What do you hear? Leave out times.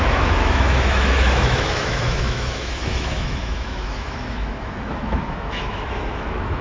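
Road traffic: about six vehicles pass one after another, each a swell of tyre and engine noise that rises and fades, over a steady low rumble.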